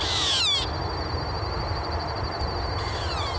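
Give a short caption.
Juvenile short-eared owls calling.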